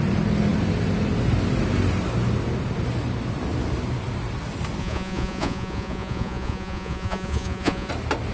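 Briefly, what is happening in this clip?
Steady low engine-like rumble, with sharp metallic clicks of a ratchet wrench and loose terminal link plates and nuts being handled.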